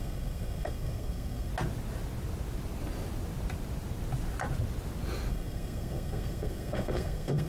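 Sharp clicks and light taps of hands handling wires and parts in a tube radio chassis, over a steady hiss: a click about half a second in, a louder one a second later, the loudest near the middle, then a quick run of clicks near the end.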